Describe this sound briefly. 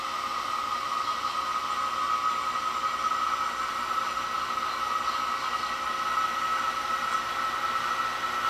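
Electric A/C vacuum pump running steadily with a high whine, evacuating a car's air-conditioning system through a manifold gauge set to draw out air and moisture.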